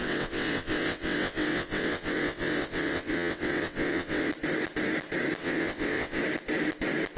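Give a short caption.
Stainless-steel precision cold welding machine (SCGCS16) welding a thin stainless sheet.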